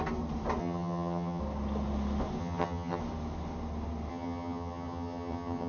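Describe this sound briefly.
Komatsu PC160 excavator's diesel engine and hydraulics running, heard from inside the cab as it digs, with a strong low rumble and a few knocks.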